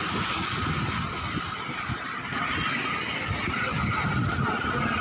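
A swollen river in flood, its muddy water rushing past as a steady noisy hiss with irregular low rumbles.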